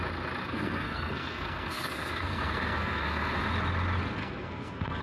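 Heavy vehicle engine running steadily, its low drone swelling between about one and a half and three and a half seconds in. A short hiss of air comes about one and a half seconds in, and a quick run of sharp clicks near the end.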